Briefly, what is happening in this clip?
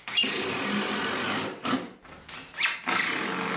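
Cordless power driver sinking screws into an OSB bench top.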